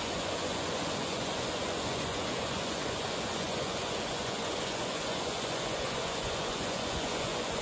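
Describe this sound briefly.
Waterfall and stream rushing steadily over rock.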